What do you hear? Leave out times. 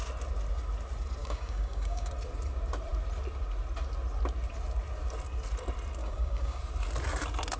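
Newborn kittens mewing while nursing.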